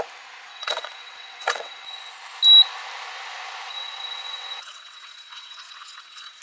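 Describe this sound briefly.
A metal spoon stirring pickling sauce in a glass measuring jug, clinking quickly against the glass.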